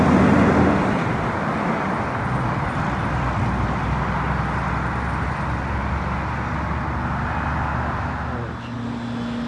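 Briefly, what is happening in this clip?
Road traffic led by a diesel semi-truck's engine pulling through the intersection, its low engine note rising and falling several times as it gathers speed.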